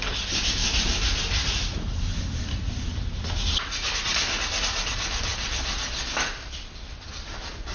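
Hand-sanding a painted plastic car bumper cover with 320-grit sandpaper, in quick back-and-forth strokes that rasp on the paint, taking down an old paint touch-up. The strokes grow quieter about six seconds in.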